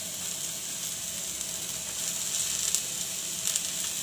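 Chopped carrot, onion and green chilli sizzling steadily in a little hot oil in a pan as shredded cabbage is tipped in on top, with a few light ticks near the end.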